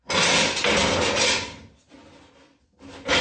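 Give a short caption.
A benchtop table saw on a steel leg stand being flipped upright and set down on a concrete floor: metal legs scraping and knocking in several separate clatters.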